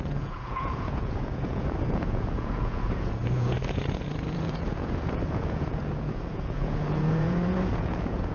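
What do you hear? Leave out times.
Car engine heard from inside the cabin while driven hard on an autocross course, its revs climbing and falling back again and again with acceleration, gear changes and lifts between cones.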